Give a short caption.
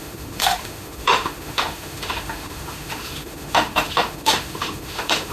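A spoon stirring a glue mixture in a plastic bowl, tapping and scraping against the bowl in light, irregular clicks.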